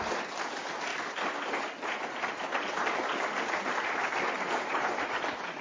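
Audience applauding with a steady, dense clapping that cuts off abruptly near the end.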